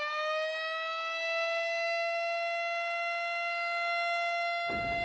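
Siren sounding one long steady tone with strong overtones, its pitch still settling from the wind-up at the start: the siren that marks the moment of the Indonesian proclamation commemoration, sounded during the salute to the flag.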